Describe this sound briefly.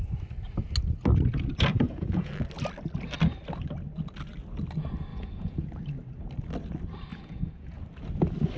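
Wind on the microphone and water against a fishing kayak's hull, under frequent short knocks and clicks of gear being handled on deck.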